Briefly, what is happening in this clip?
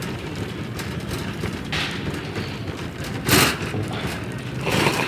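Shopping cart rolling across a hard store floor, its wheels giving a steady low rumble.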